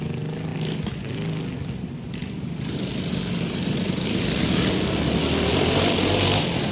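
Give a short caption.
Several mini bike engines running and revving, the engine sound rising and falling.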